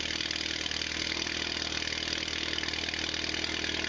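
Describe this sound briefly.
Cold start of a 2015 BMW 228i's N20 2.0-litre turbocharged four-cylinder, running through a catless downpipe, a deleted resonator and an M235i M Performance exhaust.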